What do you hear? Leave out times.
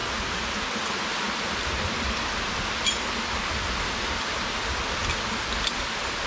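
Steady rush of a waterfall or river in a rainforest canyon, an even hiss with no pauses.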